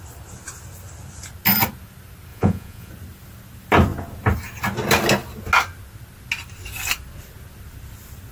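Steel punches and parts of a coin-ring reducing die clinking and knocking as they are handled and set into the die block. A few separate sharp knocks, then a quick cluster of them, the loudest about five and a half seconds in.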